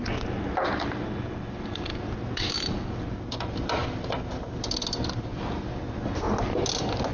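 Hand tools working on a car engine: scattered metallic clinks and ratchet clicks as a socket wrench is worked on the engine's bolts, over a low steady hum.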